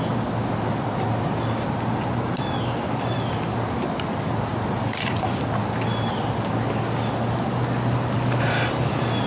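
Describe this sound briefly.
A steady, high insect drone with faint chirps now and then, broken by a few sharp clicks and knocks from a fire piston being struck and handled.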